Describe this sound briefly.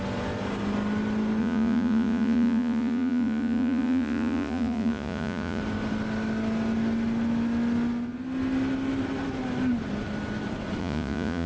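Honda Civic Type R EP3's 2.0-litre four-cylinder engine heard from inside the cabin at speed.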